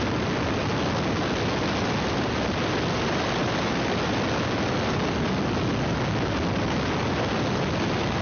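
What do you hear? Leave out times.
1939 Waco biplane's engine droning steadily in flight.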